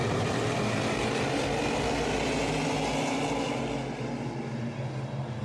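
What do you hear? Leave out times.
A pack of modified race cars' V8 engines running together at speed around the oval. The sound swells and sweeps in pitch as cars pass.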